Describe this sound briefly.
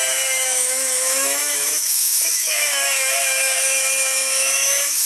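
Scratching and tapping as lines are scribed on a painted steel plate along a steel ruler.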